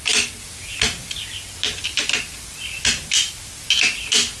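A click-type torque screwdriver, preset to 25 inch-pounds, tightening steel scope ring screws: about nine sharp, irregularly spaced clicks, some in close pairs. Each click is the driver breaking over as a screw reaches its set torque.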